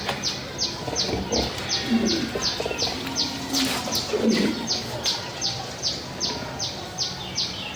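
A bird calling a rapid string of short, high, falling chirps, about three a second. A couple of louder low sounds come in about two and four seconds in.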